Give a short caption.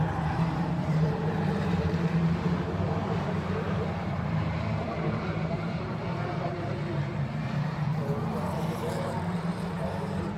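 A pack of Lightning Rods race cars lapping the oval together, their engines blending into a steady low drone that rises and falls a little as they pass, with voices over it.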